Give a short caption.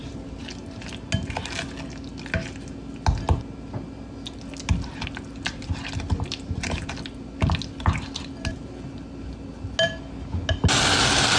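A wooden spatula stirs webfoot octopus in gochujang marinade in a glass bowl, giving soft scattered clicks and scrapes.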